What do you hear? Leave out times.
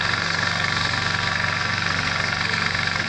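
Helicopter running on the ground, its turbine and rotor giving a steady whine with a fast, even low beat that does not change.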